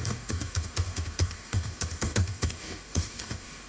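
Typing on a computer keyboard: an irregular run of quick key clicks that thins out near the end.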